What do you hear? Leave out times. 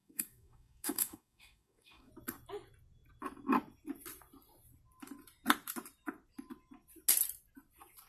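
Irregular small scrapes and clicks of a knife working on a mixer grinder's metal motor shaft, cleaning the shaft where the worn coupler came off.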